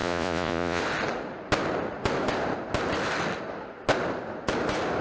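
Festival fireworks going off: repeated sharp bangs, each followed by about a second of dense crackling.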